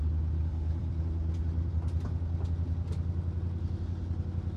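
Ford 332 Y-block V8 of a 1962 Ford C750 cabover idling steadily just after being started, heard from inside the cab, with an even low pulse. A few faint ticks come between about one and a half and three seconds in.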